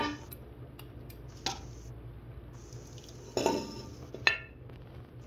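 Metal tongs clinking against the rim of a pot and a plate as pieces of cooked beef are lifted out of broth: about five separate sharp clinks, the loudest just past the middle, over a low steady hum.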